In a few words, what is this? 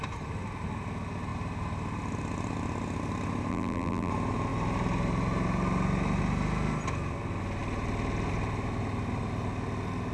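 motorcycle engine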